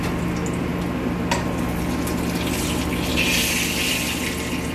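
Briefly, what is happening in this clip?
Oil sizzling in a frying pan as bread-wrapped mango pies fry, over a steady low hum.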